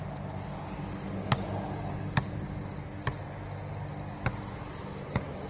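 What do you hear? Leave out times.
Basketball bouncing on a concrete court.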